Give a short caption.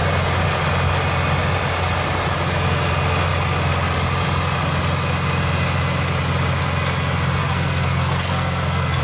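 Farm tractor's diesel engine running steadily.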